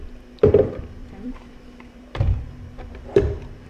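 Plastic blender jar and lid being handled and fitted onto the blender base: a few knocks and clatters, ending in a sharp clack as the lid goes on about three and a half seconds in, over a faint steady hum.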